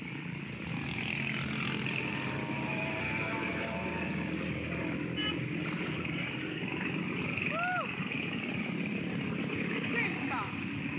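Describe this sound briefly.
A procession of classic and custom motorcycles riding past in a steady stream, their engines running continuously. Voices talk over the engine noise.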